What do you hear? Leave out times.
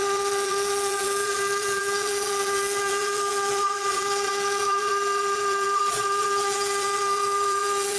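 CNC router spindle running at a steady high-pitched whine while its small engraving bit cuts a fretwork pattern through an MDF board, with a hiss of cutting under the whine.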